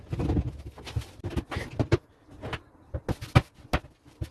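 Wood-effect vanity drawer being fitted onto its metal runners and pushed shut: a short low sliding rumble, then a series of sharp knocks and clicks, the loudest about three and a half seconds in.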